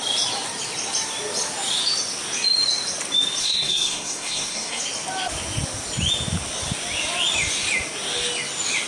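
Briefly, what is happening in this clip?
Several birds chirping and calling in short, high repeated notes and trills, over a thin steady high-pitched tone.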